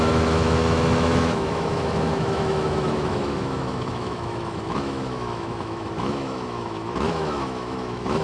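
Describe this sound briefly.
Yamaha DT200R single-cylinder two-stroke engine running at steady revs under way.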